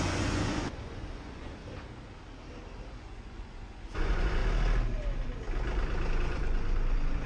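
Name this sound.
tractor engine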